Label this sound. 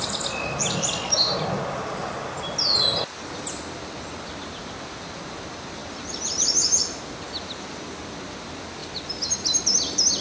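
bird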